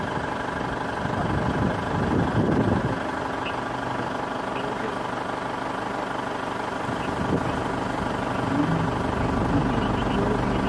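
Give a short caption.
Safari vehicle's engine idling steadily.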